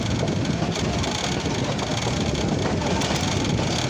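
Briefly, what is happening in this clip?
Moving passenger train heard from an open door or window: a steady loud rumble of the wheels on the rails, mixed with wind noise.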